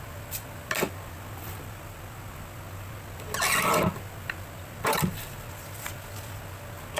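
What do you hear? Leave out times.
Kraft paper board being handled on a paper trimmer.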